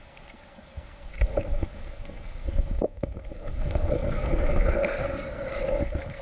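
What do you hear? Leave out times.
Underwater sound just below the surface: uneven low water rumbling and sloshing with scattered sharp knocks and pops, which the uploader says come from the small territorial reef fish attacking the camera to defend its patch of coral.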